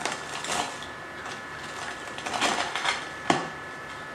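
Knife cutting through the crisp bread-crumb coating of a fried paneer finger: faint, scattered crunching and crackling, with one sharp click about three and a half seconds in.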